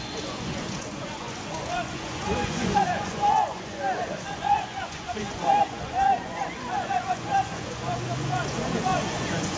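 Steady rain falling, with many short distant shouts and calls from players on the pitch coming one after another.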